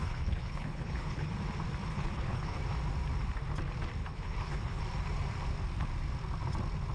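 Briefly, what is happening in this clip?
Steady wind rumble on the camera microphone and tyre noise over loose gravel from an electric mountain bike riding a rough track, with small clicks and rattles throughout.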